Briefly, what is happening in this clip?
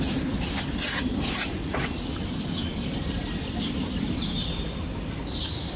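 Metal spatula scraping and tapping on wet sand-and-cement mortar in many short, irregular strokes as the top of a concrete planter is smoothed. Birds chirp on and off in the background.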